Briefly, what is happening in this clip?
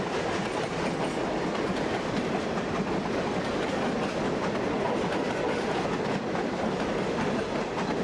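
Freight train of open-top hopper cars rolling past close by, its steel wheels running steadily over the rails.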